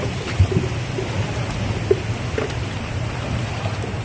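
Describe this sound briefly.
Steady rush of shallow stream water, with splashing and a few short knocks as people wash motorcycles standing in it.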